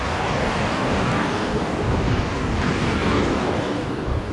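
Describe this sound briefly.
Surf breaking and washing up the wet sand at the water's edge, swelling louder as each wave runs in, with wind rumbling on the microphone.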